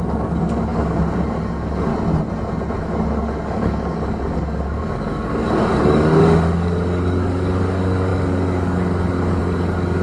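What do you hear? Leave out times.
Diamond DA40's engine and propeller heard from inside the cockpit, running at low power.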